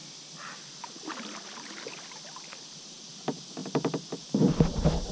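Clicks and knocks of gear being handled aboard a plastic fishing kayak, starting about three and a half seconds in, then heavy rumbling handling noise and bumps on the microphone from about four and a half seconds in.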